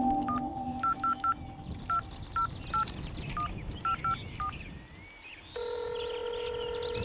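Telephone keypad touch-tones being dialed: about a dozen short two-note beeps in an irregular rhythm. These are followed by a steady tone held for about two seconds.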